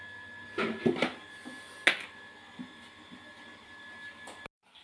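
Metal engine parts knocking and clinking as they are handled on a workbench, over a steady faint whine. The sound cuts off abruptly about four and a half seconds in.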